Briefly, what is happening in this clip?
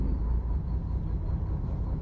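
Fishing boat's engine running steadily, a low drone.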